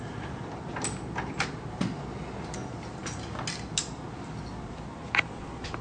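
Photo light stands being moved and their lamp heads adjusted: a scattered series of light clicks and knocks, the sharpest about five seconds in.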